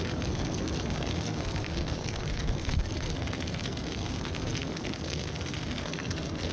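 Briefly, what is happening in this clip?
Three small pool-deck fountain jets spraying water that falls back and splashes onto the shallow tiled pool: steady splashing with a constant patter of droplets.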